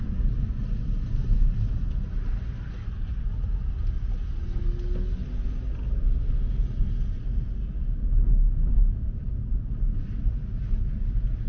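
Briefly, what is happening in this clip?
Car driving slowly, a steady low rumble of engine and road noise throughout.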